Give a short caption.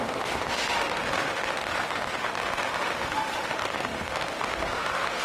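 Heavy rain pattering steadily.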